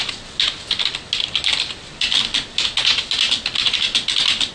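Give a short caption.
Typing on a computer keyboard.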